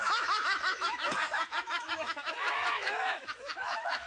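Loud laughter from several voices, rapid overlapping rising-and-falling laughs with no words.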